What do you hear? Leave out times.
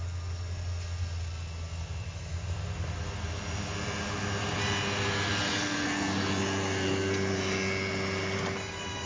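A motor vehicle running, with sustained horn-like tones sounding over it and growing louder.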